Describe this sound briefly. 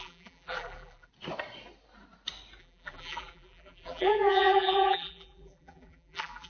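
A cardboard box being opened and its packed contents handled, heard as scattered short clicks and scrapes.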